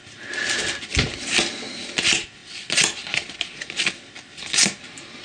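Trading cards being handled: a stack of Panini Adrenalyn XL cards flicked through and laid down, giving about five sharp snaps and taps with soft card rustling between them.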